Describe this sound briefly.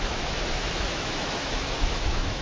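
Steady rush of water from a mountain valley stream and its falls.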